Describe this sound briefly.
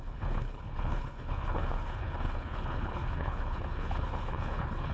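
Motorcycle riding at road speed, heard from an on-board camera: the engine runs steadily under heavy wind rumble on the microphone.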